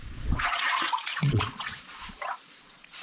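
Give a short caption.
Water sloshing and splashing in a well as a fishing magnet on a rope is jerked about at the surface, in several short bursts.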